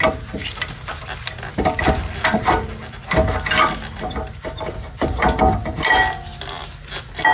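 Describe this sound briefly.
Intermittent metallic clinks and knocks from handling a rear disc brake caliper and its pads, some with a short metallic ring.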